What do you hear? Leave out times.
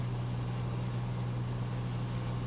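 Piper PA-32 Cherokee Six's six-cylinder piston engine and propeller, a steady low drone heard inside the cabin in flight.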